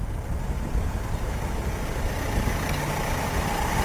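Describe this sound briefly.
Queued cars and vans with their engines idling, passed at close range.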